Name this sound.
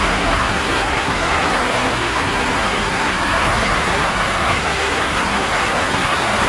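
river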